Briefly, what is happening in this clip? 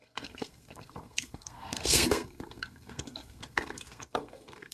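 Close-miked eating sounds: wet chewing and slurping of rice cakes in spicy broth, with crunching of fried seaweed roll and many small clicks of utensils against the bowl.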